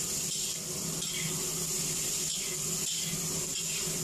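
Chopped bell peppers, tomato and onion sizzling in a hot wok as they are stir-fried, with a steady hiss and a short scrape or tap of the spatula against the wok about every two-thirds of a second.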